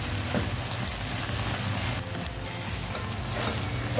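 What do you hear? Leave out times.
Diced chicken gizzard and liver with vegetables sizzling in a nonstick wok, with a spoon of butter melting in. A wooden spatula stirs and scrapes through them in many short scrapes and taps, over a steady low hum.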